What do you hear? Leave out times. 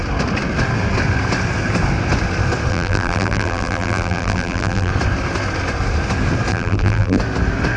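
Motorcycle engine running continuously under way.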